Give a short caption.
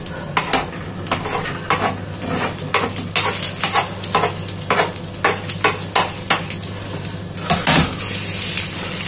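Diced shallots sizzling in melted butter in a non-stick frying pan, stirred with a wooden spatula.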